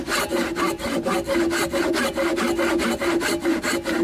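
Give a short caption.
Silky BigBoy 360 folding pull saw with coarse teeth cutting through a timber beam in fast back-and-forth rasping strokes.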